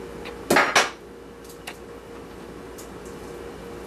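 A metal table knife clattering down twice in quick succession about half a second in, with a few light clicks of handling afterwards and a steady hum underneath.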